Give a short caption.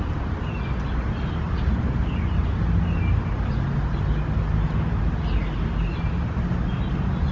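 Steady low outdoor rumble with faint, short bird chirps scattered throughout.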